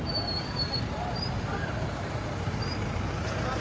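Busy street traffic running at idle and low speed, with a crowd of people talking over one another indistinctly.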